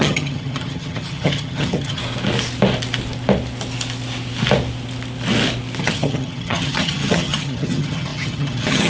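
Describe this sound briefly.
Scattered light knocks, clicks and rubbing from hands working greased wiring and pull-strings through a motorcycle handlebar, over a steady low hum.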